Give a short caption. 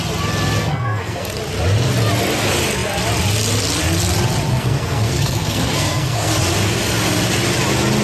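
Several demolition-derby pickup truck engines running and revving hard, their pitch rising and falling as they maneuver, with crowd voices underneath.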